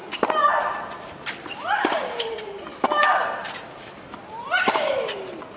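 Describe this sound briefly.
Tennis rally on a clay court.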